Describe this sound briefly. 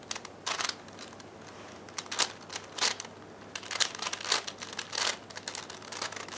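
V-Cube 5x5x5 puzzle cube being turned by hand: its plastic layers clicking as they rotate.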